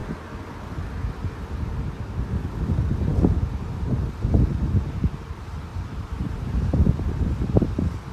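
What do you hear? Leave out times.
Road traffic at a busy junction, a low steady rumble of waiting and moving vehicles.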